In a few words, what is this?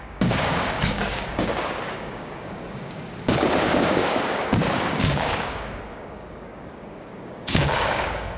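fireworks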